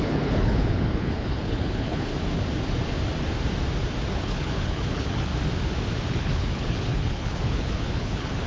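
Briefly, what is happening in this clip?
Steady rush of water pouring through a dam's open flood gates and churning around the boat, mixed with wind buffeting the microphone as a low, uneven rumble.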